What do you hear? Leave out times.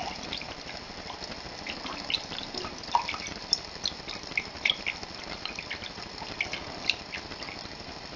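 Milk being stirred with a metal whisk in a stainless steel pot.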